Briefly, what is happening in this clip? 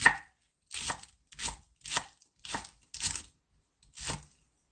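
Chef's knife slicing a large green onion (Korean daepa) into rounds on a thick wooden cutting board.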